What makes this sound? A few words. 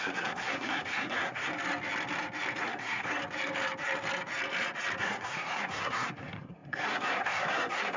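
iron bar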